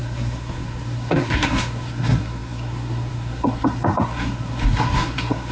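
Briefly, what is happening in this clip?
Light knocks and clicks of a metal bench scraper and a spoon against a wooden board as bread flour is spooned onto it.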